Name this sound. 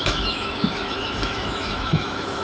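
rolling pin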